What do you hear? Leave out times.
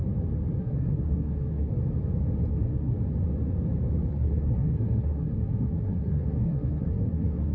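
Steady, deep engine and airflow noise inside the passenger cabin of an Airbus A320-212 during the climb after takeoff. A few faint steady tones sit above it from its CFM56 turbofan engines.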